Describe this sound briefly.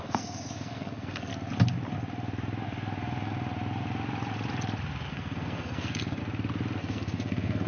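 Rice being washed by hand.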